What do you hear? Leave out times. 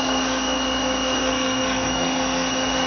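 CAT 1800 psi, 2.0 gpm pressure washer with a Cat 5 piston pump, running steadily under load while rinsing through a 40-degree nozzle. A constant humming whine with the hiss of the water spray.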